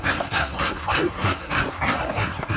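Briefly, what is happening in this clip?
XL pit bull panting rapidly up close, with a few short whines.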